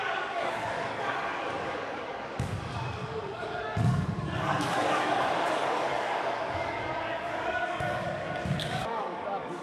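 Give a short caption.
Futsal match in an echoing indoor sports hall: players shouting to each other, with the ball thudding and being kicked on the hard court floor.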